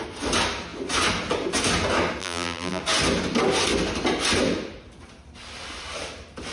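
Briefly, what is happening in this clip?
Block plane shaving cedar strip planking in quick back-and-forth diagonal strokes, fairing down the high spots where the planks are not level.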